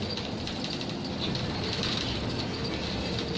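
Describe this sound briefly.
City bus heard from inside the cabin while driving: steady engine and road noise.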